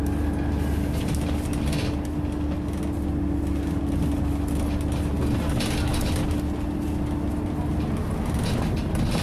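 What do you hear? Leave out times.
Inside an Optare Solo SR midibus on the move: steady low rumble from the engine and road.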